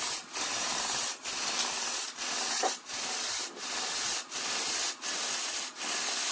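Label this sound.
wood lathe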